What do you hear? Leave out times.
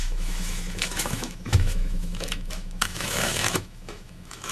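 Cardboard shipping case of trading-card boxes being turned and handled on a table.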